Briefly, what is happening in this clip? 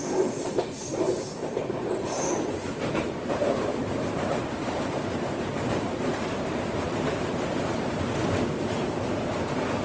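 Passenger train running over a steel truss bridge, heard from an open coach door: a loud, steady rumble and clatter of wheels on the rails.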